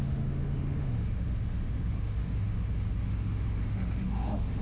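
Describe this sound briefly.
The engine of a 1967 Plymouth Fury III cruising on the road, heard from inside the cabin over steady road noise.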